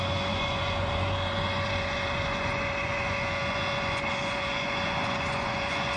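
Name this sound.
burner blower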